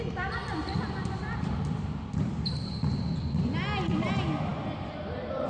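A basketball bouncing on an indoor court at irregular intervals, with players' voices, and a brief high held tone about two and a half seconds in.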